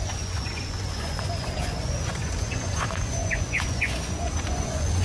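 Outdoor ambience: a low steady background with a thin high tone held throughout, and three short bird chirps in quick succession about three and a half seconds in.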